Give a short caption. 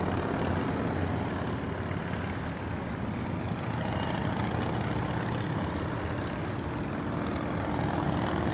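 Motorcycles, mostly large touring bikes, passing one after another along a highway in a long procession. Their engine noise is steady and rises and falls as each group goes by.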